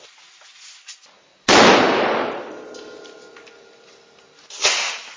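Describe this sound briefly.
Small explosive charges set in a clay head sculpture going off as two sharp bangs.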